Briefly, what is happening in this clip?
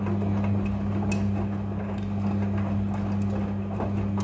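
Front-loading washing machine tumbling a wet load of clothes during the wash: a steady motor hum with water sloshing and small clicks and knocks of the load against the drum.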